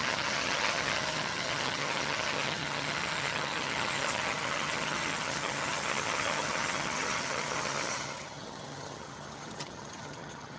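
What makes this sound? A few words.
fountain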